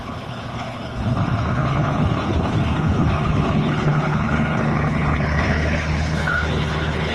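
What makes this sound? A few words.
excavator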